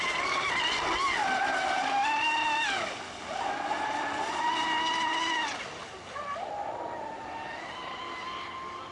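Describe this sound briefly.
Promise Hobby Falcon catamaran RC boat's Castle 2028 brushless electric motor whining at high speed, the pitch sliding up and down with throttle through the turns.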